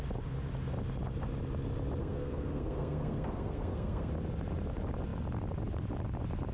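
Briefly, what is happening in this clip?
Kawasaki Z900RS's 948 cc inline-four engine running while the bike is ridden, its pitch rising and falling with throttle and gear changes. Heavy wind noise on the microphone runs under it.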